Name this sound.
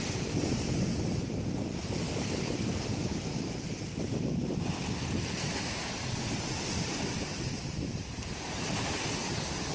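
waves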